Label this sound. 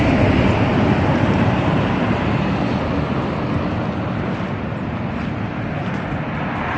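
engine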